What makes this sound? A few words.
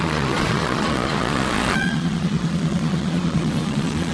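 truck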